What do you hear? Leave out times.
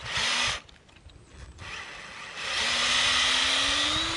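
A handheld power drill boring a tap hole into a maple trunk.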